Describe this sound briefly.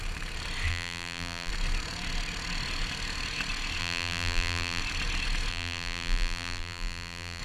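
Kawasaki KLR dual-sport motorcycle's single-cylinder engine running while riding on a gravel road, its pitch wavering with the throttle, under heavy wind buffeting on the microphone.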